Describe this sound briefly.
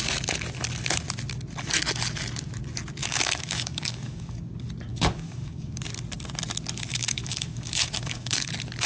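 Donruss Optic baseball card packs being opened: the packs' foil wrappers crinkling and tearing, with irregular sharp clicks as the cards are handled and set down on a stack.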